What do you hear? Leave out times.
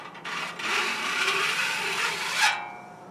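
A flat file drawn lengthwise across the tops of a hand rip saw's teeth, jointing them level: a short rasping stroke.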